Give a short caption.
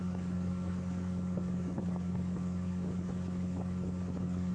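Outboard motor of a small open fibreglass boat running at a steady cruising speed, an even, unchanging hum, with wind buffeting the microphone and water rushing past the hull.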